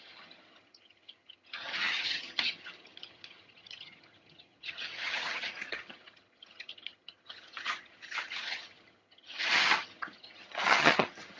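Plastic stretch wrap being pulled and torn off a cabinet by hand, crinkling and tearing in five or so bursts of about a second each.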